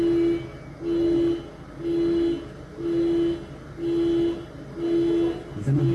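A car horn sounding in even half-second blasts about once a second, the steady on-off pattern of a car alarm going off.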